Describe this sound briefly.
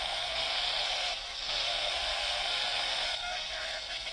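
Amateur radio receiver hissing on a weak ISS voice downlink, with faint, unintelligible voices barely showing through the static.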